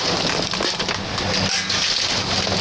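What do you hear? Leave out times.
Plastic bags and paper sacks of trash crinkling and rustling as a gloved hand rummages through a dumpster, a dense run of small crackles and snaps.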